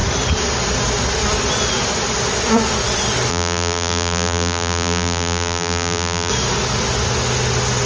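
Steady hum of a large honeybee swarm as the mass of bees crawls up a wooden ramp into a hive entrance.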